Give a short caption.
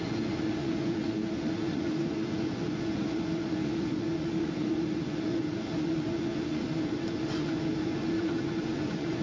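Cabin noise inside a Boeing 777-200ER moving on the ground: jet engines at low power and cabin air, a steady loud hum with a constant drone.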